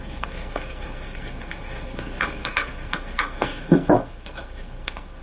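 Small clicks and taps of a screwdriver and small metal parts being handled on a spincast reel. There is a quick run of clicks about two and a half seconds in, then two louder knocks about four seconds in.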